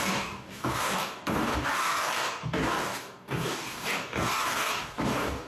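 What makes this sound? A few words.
wallpaper smoothing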